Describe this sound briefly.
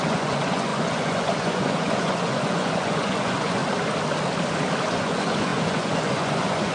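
Shallow man-made stream rushing and splashing over rocks, with a small waterfall feeding it: a steady rush of water.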